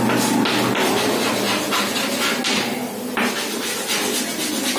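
Chalk writing on a blackboard: faint scratching with a few sharp taps of the chalk against the board.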